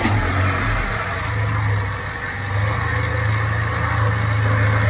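Mercedes-Benz B150's four-cylinder petrol engine starting and then idling steadily, just refilled with fresh 5W-40 oil after an oil change.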